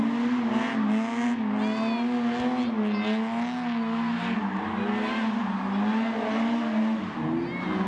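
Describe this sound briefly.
Cars drifting: engines held high in the revs, the pitch wavering up and down as the throttle is worked, with tyres squealing and skidding.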